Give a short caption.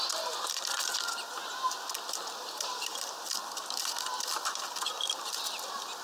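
A flock of European greenfinches at a mesh peanut feeder: dense, irregular clicks and taps from pecking and scrabbling, with wing flutters.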